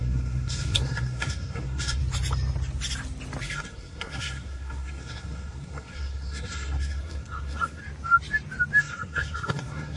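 Outdoor ambience in a cattle pen: a steady low rumble with scattered light clicks and knocks. About seven and a half seconds in comes a quick run of about eight short, high whistled chirps lasting about two seconds, the loudest sound here.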